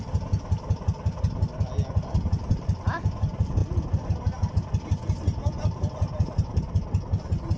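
A boat engine running steadily at trolling speed, with an even, low pulsing beat.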